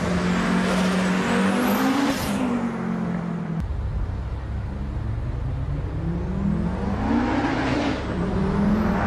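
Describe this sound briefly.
Audi Quattro S1 rally car's turbocharged five-cylinder engine accelerating hard through the gears.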